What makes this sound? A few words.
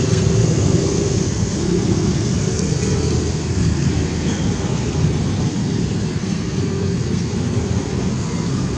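road traffic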